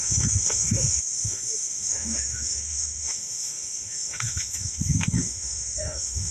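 Steady high-pitched insect chorus, with a few soft, low footfalls on a dirt and stone path.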